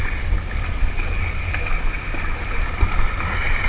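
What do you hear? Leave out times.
Horses wading through shallow pond water, their legs splashing and the water sloshing irregularly, over a steady low rumble.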